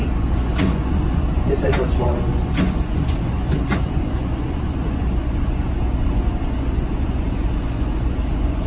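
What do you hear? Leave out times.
Steady low engine and road rumble heard inside a city bus cabin as it moves slowly in heavy traffic.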